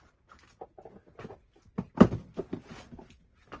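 Small cardboard parcels and labels being handled: scattered light taps and rustles, with one sharp knock about two seconds in as a parcel is set down.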